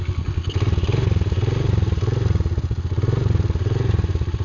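Old Chinese mini dirt bike's small single-cylinder engine running, first at a steady idle, then given light throttle from about half a second in so that it rises and falls in pitch a few times before settling back.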